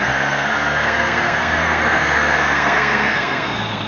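A motor vehicle passing by: the sound of its engine and tyres swells to a peak about two and a half seconds in and fades away near the end.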